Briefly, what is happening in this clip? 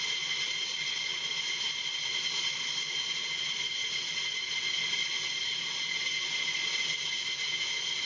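F-15E Strike Eagle's jet engines idling: a steady high-pitched whine over a rushing hiss.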